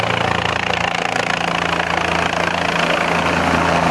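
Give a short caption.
Engine running steadily and loudly: a low steady hum under a dense rushing noise, without a break.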